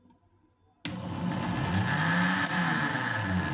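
Blackford juicer-blender's electric motor grinding shredded chicken in its glass jar. It starts abruptly about a second in, runs loud with its pitch wavering up and down, and stops just before the end. The motor is straining under a load the juicer is not made for, the overload that made it smoke and burn out.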